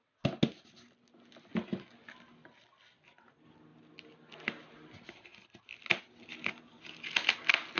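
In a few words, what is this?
bubble wrap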